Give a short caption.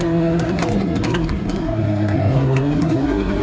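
Dune buggy engine running as it drives a rough trail.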